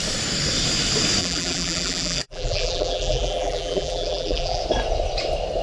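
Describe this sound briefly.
Eggs and sausage sizzling in a grill pan on a gas camping stove.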